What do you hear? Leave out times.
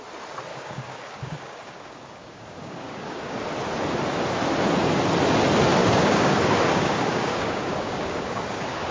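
Ocean surf washing onto a beach in a steady wash of noise, swelling with each wave.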